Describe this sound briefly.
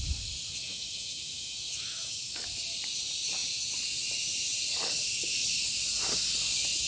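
Steady, high-pitched buzzing of a dense chorus of forest crickets (jhingur), growing slowly louder.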